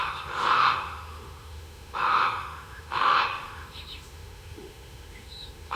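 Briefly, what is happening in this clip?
A crow cawing: harsh calls repeated in bouts of two to five or more, with short pauses between the bouts.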